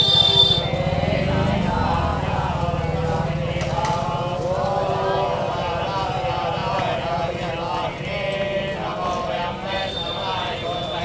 Soundscapes > Other
Loud India (Flower Please) Uttranchal India Rishikesh Swargashram
Sound recorded in India where I explores the loudness produced by human activity, machines and environments in relation with society, religion and traditional culture.